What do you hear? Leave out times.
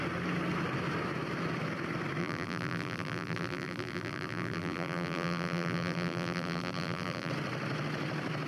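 Vintage motorcycle engines running near idle, their pitch rising and falling as machines move off and pass.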